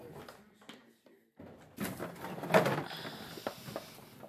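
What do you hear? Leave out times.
Bags of duck decoys being handled and loaded, rustling and clattering in irregular bursts.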